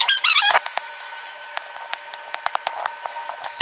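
Paper booklets and cardboard being handled: a short, loud rustle near the start, then scattered light clicks and taps as papers are lifted out of the box.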